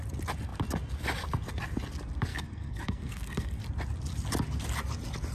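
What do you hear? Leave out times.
Basketball dribbled on a concrete court.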